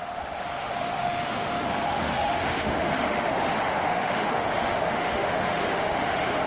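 Red Gatwick Express electric multiple unit running through the station past the platform: the wheel-on-rail rumble swells over the first couple of seconds, then holds as a steady, loud rush while the carriages go by.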